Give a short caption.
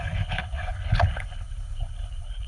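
A dense, steady high-pitched chorus of calling frogs, typical of spring peepers at a vernal pool, runs throughout over a low water rumble. Four sharp knocks from the camera being moved in the water cut through.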